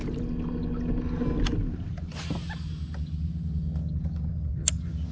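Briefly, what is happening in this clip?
Fishing rod cast from a small bass boat.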